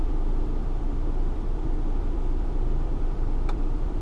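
Steady cabin noise of a 2016 Mercedes C300 coupe idling, its turbocharged 2.0-litre inline-four running with the air conditioning blowing, a low even hum. One faint click about three and a half seconds in.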